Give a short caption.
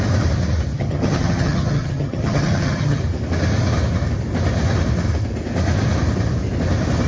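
Double-stack intermodal freight train rolling past close by, the wheels of its loaded well cars running over the rails in a loud, steady, evenly repeating rhythm.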